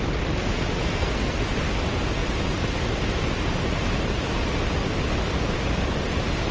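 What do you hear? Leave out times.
Onboard sound of a radio-controlled model jet in flight: a steady rush of wind over the camera.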